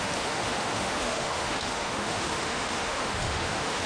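Steady rain falling: an even hiss with scattered sharper drop taps, one louder tap about one and a half seconds in.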